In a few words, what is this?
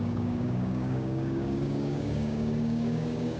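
vehicle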